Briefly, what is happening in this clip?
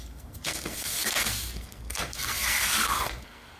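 Plastic cat litter box and scoop being handled, with scattered clicks and a few sharp knocks.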